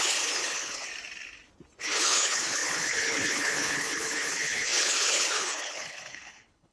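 Angle grinder grinding away a lump of old weld on a car's steel chassis leg. The grinder runs, winds down about one and a half seconds in, starts again half a second later, then winds down to a stop near the end.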